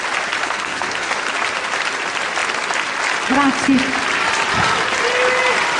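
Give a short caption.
Concert audience applauding steadily for a long stretch.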